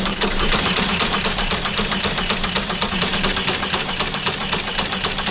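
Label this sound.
sewing machine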